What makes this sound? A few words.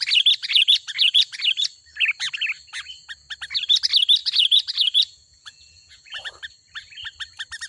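bulbul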